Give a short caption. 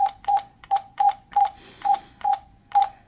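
Anytone 578 DMR mobile radio's key beeps, one short, identical beep for each step through its menu.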